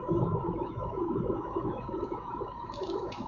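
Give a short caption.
Road and engine noise inside a moving car's cabin at highway speed: a steady low rumble and hum.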